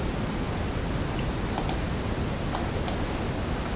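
A few faint computer mouse clicks, about two to three seconds in, over a low steady background hiss.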